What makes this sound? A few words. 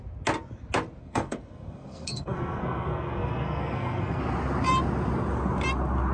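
hammer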